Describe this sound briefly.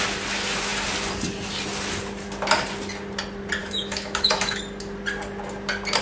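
A strapped cardboard box being unpacked by hand: plastic packing straps and cardboard flaps handled, giving scattered sharp knocks and clicks with two longer spells of rustling and scraping, over a steady low hum.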